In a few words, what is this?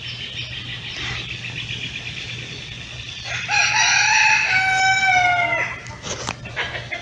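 rooster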